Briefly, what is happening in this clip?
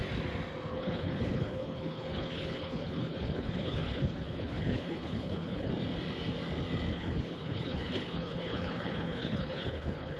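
Honda CB125F's small single-cylinder engine running as the motorcycle filters through slow traffic, with road and traffic noise.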